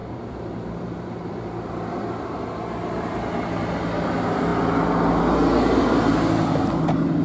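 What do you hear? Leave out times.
Road traffic.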